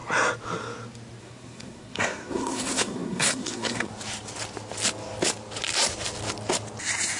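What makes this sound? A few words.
leaves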